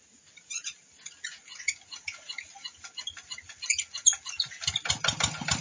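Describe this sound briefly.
Single-cylinder diesel engine of a Quick G1000 hand tractor being started.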